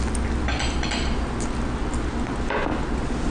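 A few light clicks and taps against a glass dish, a cluster about half a second in and a louder one near the end.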